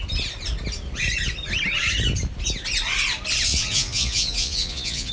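A colony of cockatiels calling, many squawks and chirps overlapping in a continuous chorus.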